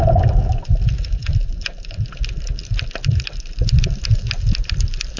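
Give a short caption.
Underwater sound on a coral reef.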